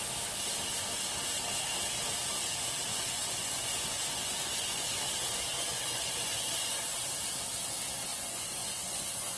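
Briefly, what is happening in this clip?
Belt-driven vertical band saw at a log sawmill running, giving a loud, steady hiss.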